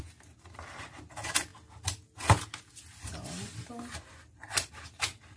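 Scissors snipping through a cardboard mailer, a series of sharp cuts with the cardboard rustling between them; the loudest snip comes about two and a half seconds in.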